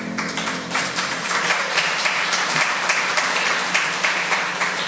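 Congregation applauding, a steady run of many hands clapping.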